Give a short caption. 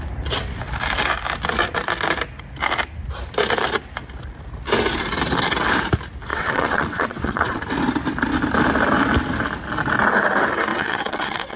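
Wooden bookshelf being pushed and sliding across an icy crust of snow, scraping in uneven stretches with short pauses.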